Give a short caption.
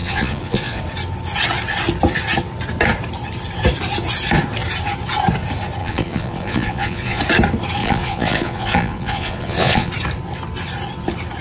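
Wooden spatula stirring a thick sauce in a stainless-steel frying pan, scraping along the pan with irregular light knocks against its sides and bottom.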